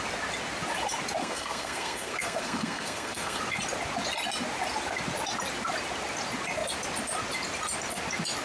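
Rain falling steadily, an even hiss with many scattered close drips ticking and splashing.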